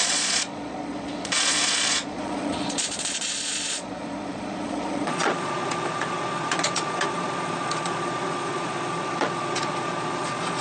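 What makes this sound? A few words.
MIG welder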